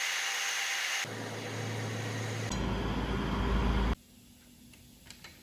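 Steady workshop noise that changes abruptly several times and drops much quieter about four seconds in, followed by a few light clicks while the cylinder head bolts of a bare truck diesel engine are pulled tight with a long hand wrench.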